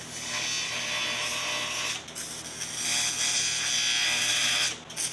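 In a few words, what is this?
TIG welder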